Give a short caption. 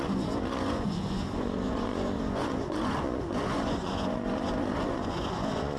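Motocross bike engine revving up and down again and again as the throttle is opened and closed around the track, heard up close from the rider's own bike.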